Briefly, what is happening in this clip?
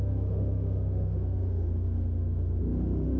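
Polaris RZR side-by-side's engine running steadily as it drives a trail, its pitch rising and falling several times with the throttle over a constant low drone.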